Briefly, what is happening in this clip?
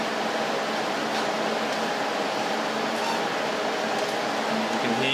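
Cooling fan of a Rossi TC205 inverter TIG welder, switched on and idling, running with a steady hum and faint whine.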